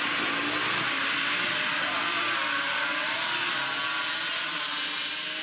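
Small racing engines running at high revs in a sand drag race, several engine notes overlapping. Their pitch wavers, and one engine's note steps up near the end.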